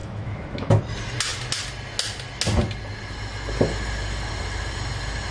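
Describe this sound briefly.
Gas stove burner being lit.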